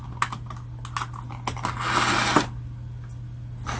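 Plastic blister packaging clicking and crackling as a tiny diecast toy car is pried out of it by hand: a few sharp clicks, then a longer crinkling rustle about halfway through.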